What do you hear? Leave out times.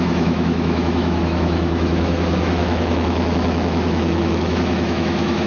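Chevy 350 small-block V8 with throttle body injection idling steadily in a 1989 Suburban.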